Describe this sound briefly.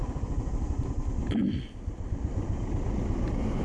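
Motorcycle engine running steadily while riding uphill.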